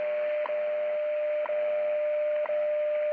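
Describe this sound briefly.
WWV time signal received on 5 MHz shortwave through a Tecsun PL-600 portable radio.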